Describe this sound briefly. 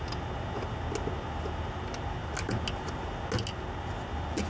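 Small metal nuts being pushed into the corner holes of acrylic case plates: a few sharp clicks and taps.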